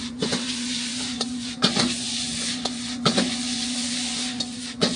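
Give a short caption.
Rice noodles stir-frying in a wok.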